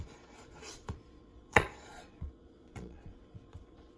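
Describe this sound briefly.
Chef's knife cutting tomatoes into quarters and knocking on a bamboo cutting board: about nine sharp knocks at an unhurried, uneven pace, a few of them much louder than the rest.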